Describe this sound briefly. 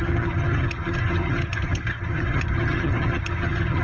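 Steady loud low rumble of a road bike in motion, picked up by a seat-post-mounted GoPro Hero 2: wind over the camera and tyre-on-road vibration carried up through the frame.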